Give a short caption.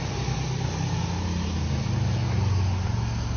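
A motor engine running, its low pitch shifting up and down, over steady outdoor background noise.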